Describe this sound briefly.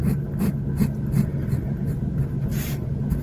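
Fountain pen nib scratching faintly on paper in a quick run of short hatching strokes.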